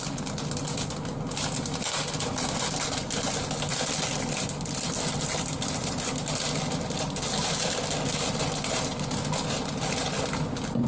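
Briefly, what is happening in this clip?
Plastic udon noodle packet crinkling and crackling as it is squeezed and pulled, with soft udon sliding out into a saucepan.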